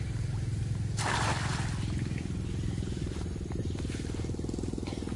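A cast net lands on the river, a short hissing splash about one and a half seconds in, over a steady low rumble.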